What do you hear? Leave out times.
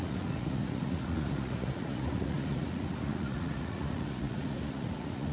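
Wind buffeting the microphone: a steady low rumble that flutters rapidly in loudness, over a faint background hum.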